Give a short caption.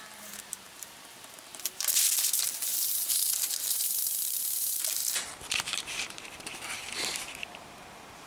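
Paper being handled on a work table.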